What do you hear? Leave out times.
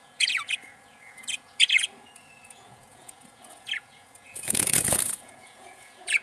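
Budgerigars chirping: many short, high chirps scattered throughout.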